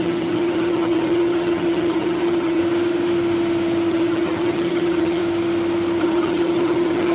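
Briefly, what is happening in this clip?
Plasser Duomatic 08-32 C track tamping machine running and working.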